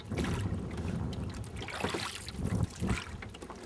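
Wooden oars working in the water as a small rowboat is rowed, their blades stirring and dripping water, with wind noise on the microphone.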